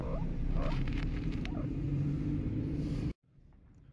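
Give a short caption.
Grey francolin calling.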